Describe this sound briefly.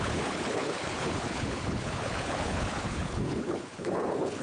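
Small waves washing in and water splashing around stingrays thrashing in the shallows at the shoreline.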